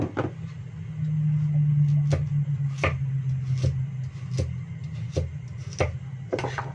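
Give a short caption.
Cleaver chopping carrots on a thick wooden chopping board.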